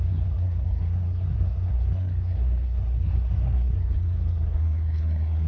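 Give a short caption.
Side-by-side UTV engine droning steadily while driving a dirt trail, heard from the cab, with small rises and falls in pitch as the throttle changes.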